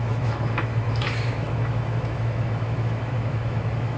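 Steady low background hum in a workshop, with a few faint clicks as small deer antler pieces and a utility knife are picked up from a wooden workbench.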